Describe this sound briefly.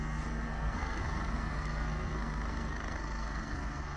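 Bell 429 twin-turbine helicopter hovering low and descending to land: the steady beat of its four-blade main rotor, turning at about 395 RPM, over a high turbine whine.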